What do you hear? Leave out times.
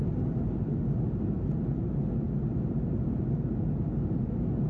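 Airliner cabin noise inside an Airbus A330-300 in cruise: a loud, steady, low rumble and hiss of engines and airflow.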